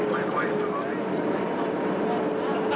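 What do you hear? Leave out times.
Boat engine running with a steady drone and hum.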